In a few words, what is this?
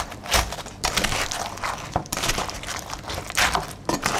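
biscuits crunching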